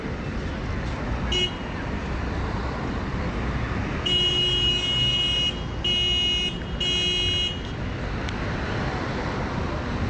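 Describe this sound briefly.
Street traffic running steadily.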